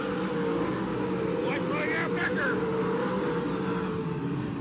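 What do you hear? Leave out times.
Several sprint cars' V8 engines running flat out around a dirt oval, a steady drone whose pitch wavers up and down as the cars go through the turns.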